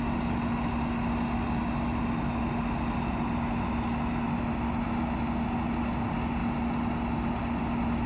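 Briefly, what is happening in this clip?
Steady, even engine drone with one strong low tone, from an Oliver 55-series tractor running close by, with a White 8900 combine harvesting corn and unloading grain into the wagon alongside.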